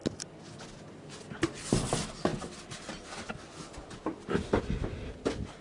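Scattered knocks, bumps and rustling as a studded winter tyre on its wheel is picked up and carried, with a cluster of sharper knocks in the second half.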